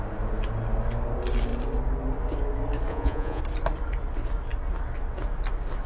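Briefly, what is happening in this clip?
Close-up eating sounds: a person chewing food, with many short, sharp clicks and crunches from the mouth and food, over a steady low hum.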